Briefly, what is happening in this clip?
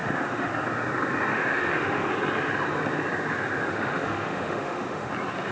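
Steady mechanical drone with a hiss over a low rumble.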